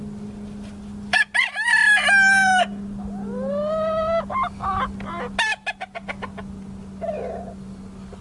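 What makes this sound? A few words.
rooster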